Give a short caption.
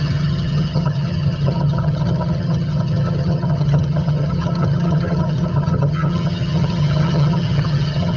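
Vehicle engines running loud and steady.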